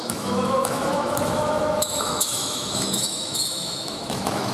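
Basketball game on an indoor court: the ball bouncing with repeated knocks, short high sneaker squeaks and players' voices calling out.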